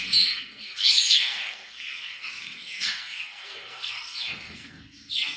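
Caged finches, goldfinches and canaries, chirping in short repeated calls. The loudest is a quick run of rising and falling notes about a second in.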